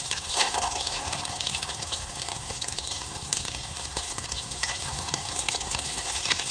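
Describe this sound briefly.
Battered dory fish fillet pieces deep-frying in hot oil in a small saucepan: a steady sizzle full of fine crackles.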